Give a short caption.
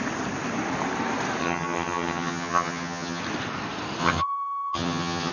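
Steady outdoor street noise with a car driving past through puddles and indistinct talking.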